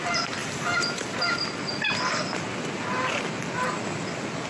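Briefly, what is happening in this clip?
Frogs calling: many short, hoarse chorus frog calls mixed with little high beeping notes, which are taken for baby bullfrogs.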